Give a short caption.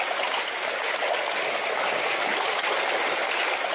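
Shallow lagoon water lapping and splashing softly around the boardwalk's pilings, an irregular wash that swells and eases.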